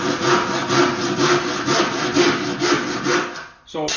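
Hand saw cutting a 45-degree angle into the end of a softwood skirting board with short, quick, even strokes, stopping near the end.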